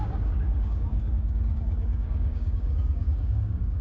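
Outdoor background noise at a car show: a steady low rumble with a faint, even hum held through most of it.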